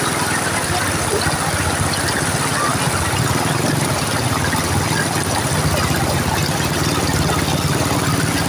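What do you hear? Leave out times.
Shallow creek water flowing and trickling steadily over and between rocks.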